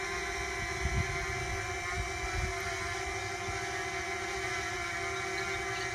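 DJI Mini quadcopter drone hovering, its propellers giving a steady whine made of several tones at once. With the drone turned side-on, a secondary tone stands out more.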